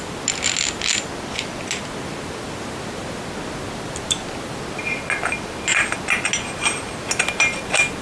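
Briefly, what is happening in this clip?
Small metal engine-model parts clinking and clicking as they are handled and fitted together by hand, some clinks ringing briefly.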